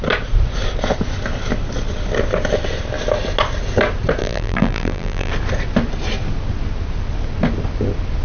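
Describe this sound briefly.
Paper rustling and crinkling as a parcel's paper wrapping is handled, with several sharp taps and clicks.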